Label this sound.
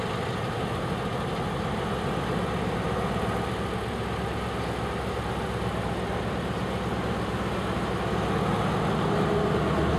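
diesel locomotive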